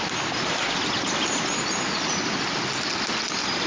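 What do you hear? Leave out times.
A knife blade scraping and shaving fine curls off a sheet of birch bark.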